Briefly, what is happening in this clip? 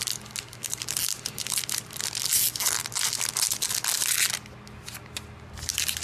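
Foil Pokémon booster pack wrapper being torn open and crumpled.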